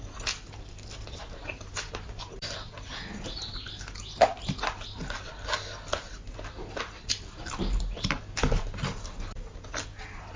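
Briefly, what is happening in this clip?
Close-miked eating sounds: wet chewing and lip smacking of rice and curry, with fingers squishing rice and gravy in a steel plate. A dense run of short, wet clicks and smacks.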